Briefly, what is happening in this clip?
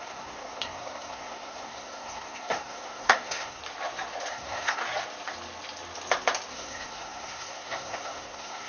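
Flour-coated chicken pieces deep-frying in very hot oil in a wire fryer basket: a steady sizzle, with a few sharp clicks scattered through it. The oil is hot enough for the coating to turn crisp.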